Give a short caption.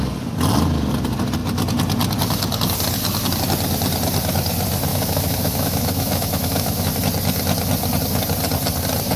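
Fox-body Ford Mustang drag car's engine running at idle, steady and loud.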